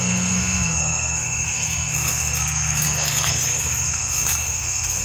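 Crickets chirping steadily in a continuous chorus of high, unbroken trills, over a low steady hum.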